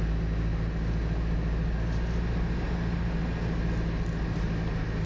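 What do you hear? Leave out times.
Car driving, with a steady engine hum and road noise.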